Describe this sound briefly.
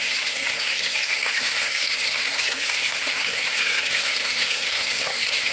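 Water running and splashing steadily into a koi pond.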